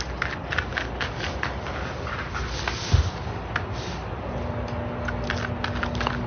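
Scissors snipping through a dog's fur close to the microphone: a run of short, crunchy cuts, with a dull bump about two and a half seconds in.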